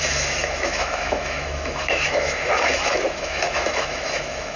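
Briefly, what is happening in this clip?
Paper rustling and handling, scratchy and crackling.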